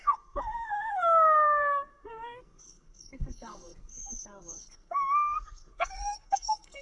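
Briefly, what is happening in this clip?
A dog whining and howling in a series of calls.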